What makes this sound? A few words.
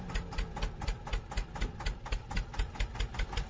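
tractor engine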